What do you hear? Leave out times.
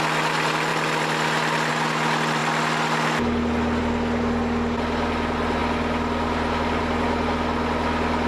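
Inboard marine engine of a wooden sailboat running steadily on a dockside test run. The drone changes abruptly a few times as the sound cuts between spots around the boat. It is loudest.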